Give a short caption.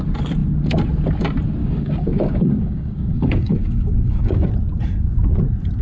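Small waves lapping and slapping against a bass boat's hull, with wind on the microphone and scattered short knocks.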